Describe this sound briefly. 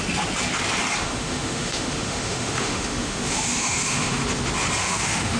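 A dog sniffing and panting faintly.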